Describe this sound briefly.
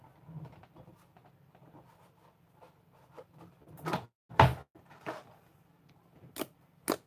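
Homemade white fluffy slime being squeezed and pulled apart by hand, crackling and tearing, among scattered knocks and clicks on the table.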